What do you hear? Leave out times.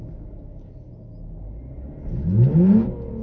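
Jeep Wrangler JKU's V6 engine revving up and down in several swells as it pulls through deep mud ruts, with a few short knocks.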